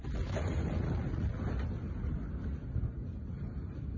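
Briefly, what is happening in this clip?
A huge explosion.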